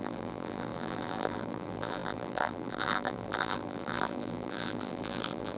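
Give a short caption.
Hands fitting a screw-in lens filter onto a camcorder lens.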